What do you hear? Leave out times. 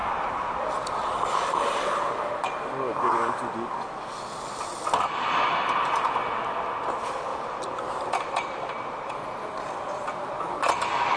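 Indoor ice rink sound during a stoppage in play: indistinct players' voices over a steady hall hum, with skate blades on the ice and scattered sharp knocks of sticks and pucks.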